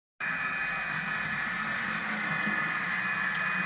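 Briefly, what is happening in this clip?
Athearn F59PHI model locomotive running under an economy SoundTraxx sound decoder: simulated diesel prime mover sound from its small onboard speaker, almost drowning out the motor and gear drivetrain noise.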